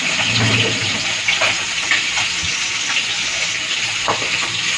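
Rohu fish pieces frying in hot oil in a kadhai on high heat, a steady sizzle, with a few light clicks of a bowl and lid being handled.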